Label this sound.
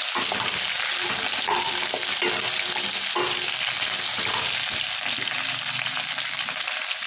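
frying vegetables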